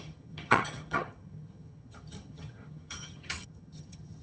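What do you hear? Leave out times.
Metal spoon scooping coarse shaved ice and dropping it into a glass dessert bowl: scattered crunches, scrapes and light clinks.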